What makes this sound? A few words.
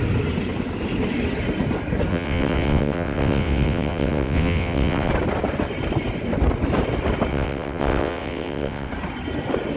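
freight train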